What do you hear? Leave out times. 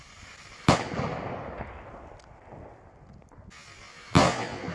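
Two loud bangs from Category F4 firecrackers.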